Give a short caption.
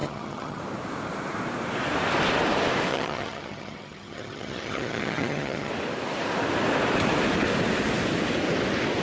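Surf breaking on a sandy beach.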